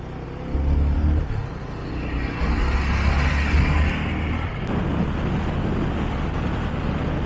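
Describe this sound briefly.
Riding noise on a Yamaha FZ25 motorcycle: the single-cylinder engine running under steady wind rush.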